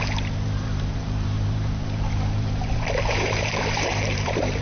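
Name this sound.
water splash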